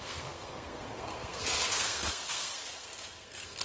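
A metal wire shopping cart pulled from a nested row and pushed across a concrete floor: the basket rattles and the wheels rumble, loudest about two seconds in, then quieter.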